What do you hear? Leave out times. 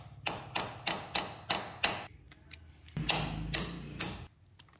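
Hammer tapping steel studs into a motorcycle clutch sprocket hub on a steel vise.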